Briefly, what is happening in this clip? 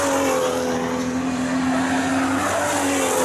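GT and touring race cars driving past in groups, engine notes overlapping, their pitch rising and falling and stepping with gear changes as one pass follows another.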